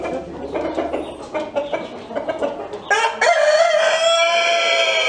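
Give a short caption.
Brahma hens clucking.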